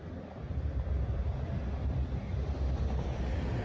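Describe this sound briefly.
Street traffic noise: a motor vehicle passing.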